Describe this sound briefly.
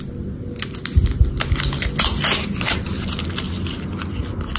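Foil chocolate wrappers crinkling and tearing as they are unwrapped by hand, in bursts of crackling.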